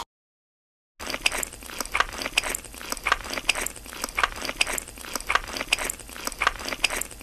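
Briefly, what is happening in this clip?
Close-miked mukbang eating sounds: rapid, crunchy biting and chewing.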